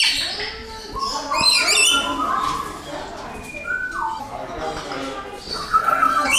Bird shop 4-Animals, Rijswijk.
Birds -mainly parrots- singing, whistling and talking in a bird shop.